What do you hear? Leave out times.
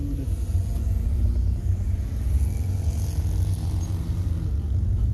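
Low, steady engine and road rumble inside a car's cabin as it pulls away and drives on a narrow road.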